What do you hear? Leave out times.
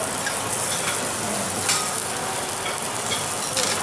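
Food sizzling steadily on a teppanyaki steel griddle, with scattered sharp clicks and taps of utensils against the hot plate.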